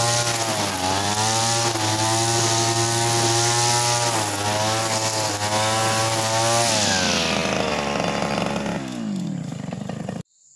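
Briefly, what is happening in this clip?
Backpack brush cutter's small engine running at high revs while cutting grass, its pitch repeatedly rising and falling as the throttle is worked.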